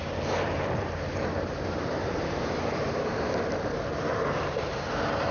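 Steady wind noise on the microphone, a hiss over a constant low hum.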